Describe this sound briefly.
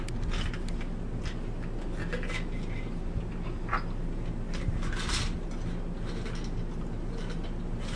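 Eating at a table: short clicks of cutlery on dishes and crackling crunches of crackers being chewed.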